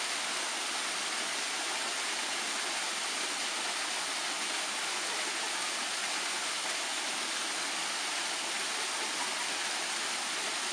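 Small waterfall running steadily down a rock face, an even, unbroken rush of falling water.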